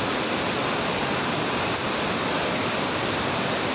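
Fast floodwater rushing over a road in a steady, even roar of water.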